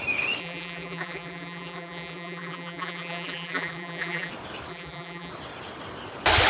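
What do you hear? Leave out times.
Insects buzzing steadily at a high pitch over quiet lakeside ambience.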